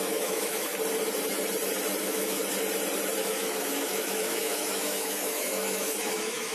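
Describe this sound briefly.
A motor-driven machine running steadily.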